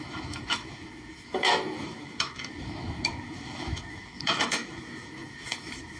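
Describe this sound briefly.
Light metallic clicks of a hex key and small screws as the headstock cover of a Cyrrtec Profiturn 2865GC lathe is unscrewed: scattered single ticks.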